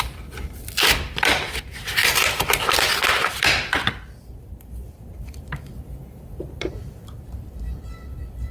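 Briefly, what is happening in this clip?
Hard objects being handled on a workbench.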